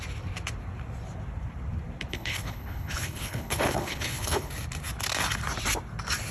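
Paper pages of a book handled and turned by hand: a few light ticks, then dry rustling and sliding of paper with a page flipping over about three and a half to five and a half seconds in.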